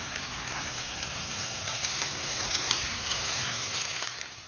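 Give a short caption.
Low ground fire burning through dry leaf litter on a forest floor.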